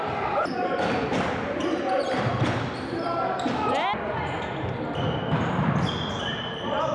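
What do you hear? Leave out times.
Live basketball game sound in a gymnasium hall: the ball bouncing on the hardwood, with shoes squeaking and players and spectators calling out throughout.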